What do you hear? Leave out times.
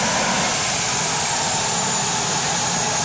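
Homemade turbocharger-based turbojet running loudly and steadily during its first startup, a dense rushing noise with a high turbine whine that drifts slowly lower in pitch.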